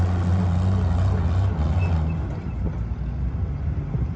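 Tandem-hitched Oliver 880 tractor engines running loud and steady, then the sound eases and roughens about two and a half seconds in.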